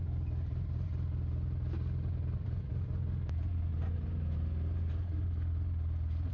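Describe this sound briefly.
Off-road vehicle engine running steadily at low speed while the vehicle creeps through a muddy water hole, with a few light clicks and knocks.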